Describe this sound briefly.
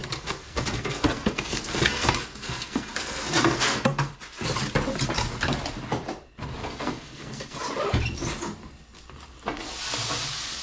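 Cardboard box and packaging being opened and handled: irregular rustling and scraping with knocks and clicks.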